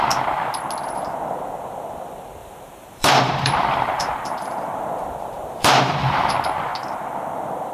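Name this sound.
pistol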